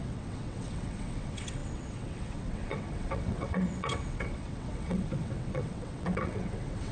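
Light metallic clicks and taps, scattered over a few seconds, as steel parts are handled at the timing-gear end of a stripped Ford Model Y sidevalve engine: a shaft at the crankshaft nose and a timing gear being positioned.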